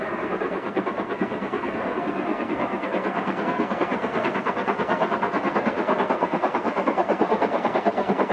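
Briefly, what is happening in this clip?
BR Standard Class 2MT 2-6-0 steam locomotive.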